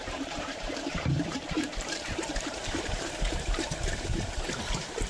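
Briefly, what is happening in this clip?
Ladle stirring and scraping in a cooking pot over an open wood fire, with sizzling and the fire crackling.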